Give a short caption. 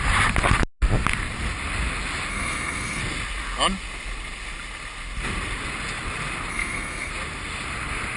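Water rushing past a sailing Hobie catamaran with wind on the microphone, a steady hiss.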